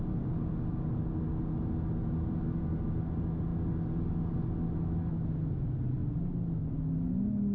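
Abarth 595 Competizione's turbocharged 1.4-litre four-cylinder heard from inside the cabin, held at high revs under full throttle with wind and road noise. About six seconds in the engine note dips, then rises sharply and settles, as the driver brakes and downshifts for the corner.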